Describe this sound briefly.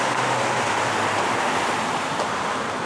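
Outdoor street ambience.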